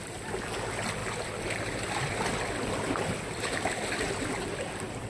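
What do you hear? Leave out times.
Sea waves washing ashore.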